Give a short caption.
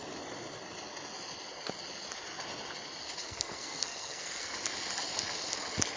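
Mountain bike rolling over a wet, muddy dirt road.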